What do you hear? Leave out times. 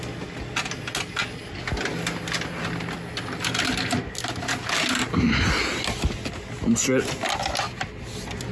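VHS cassette pushed into a Panasonic VCR.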